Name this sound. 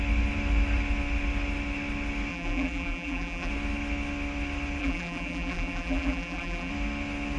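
airliner cockpit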